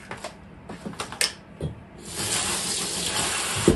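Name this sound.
water tap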